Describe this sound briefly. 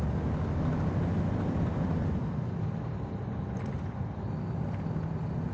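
Caterpillar C13 ACERT diesel engine of a NABI 40-SFW transit bus, heard from the rear seats, running with road noise.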